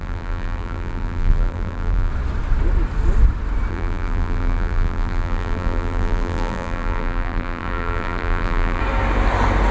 Brussels, Bells Rue Vanderkindere
Les cloches Rue Vanderkindere/
By JM Charcot.
Uccle, Belgium